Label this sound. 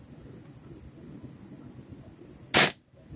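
air rifle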